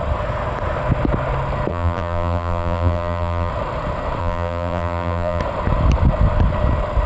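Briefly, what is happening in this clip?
Steady outdoor background noise with a faint steady hum, and an uneven low rumble of wind on the microphone.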